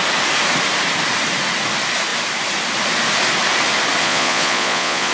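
Heavy monsoon downpour with strong wind: a loud, steady, dense rush of rain.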